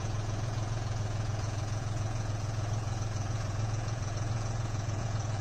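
Deutz-Fahr Agromaxx 4050E tractor's diesel engine idling steadily with a low, even hum.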